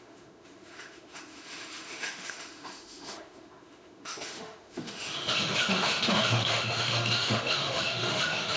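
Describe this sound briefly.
A small ceramic dish scraping and clinking on a stone countertop as a cat pushes it about.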